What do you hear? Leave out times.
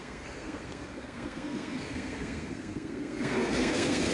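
Ocean surf on the beach with wind buffeting the microphone.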